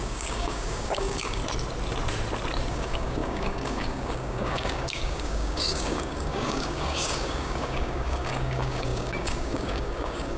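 Close-up eating sounds: biting into and chewing pan-fried dumplings, with wet mouth noises and many short crunchy clicks.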